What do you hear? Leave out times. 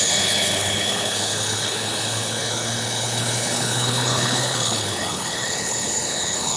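WLToys V915 scale RC helicopter, fitted with an Esky 370 motor, in low flight: a steady high electric motor and gear whine over the low hum of the rotor.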